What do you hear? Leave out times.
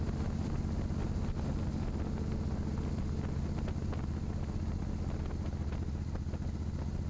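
Motorcycle engine running with a steady note while riding at road speed, with wind and road hiss over it.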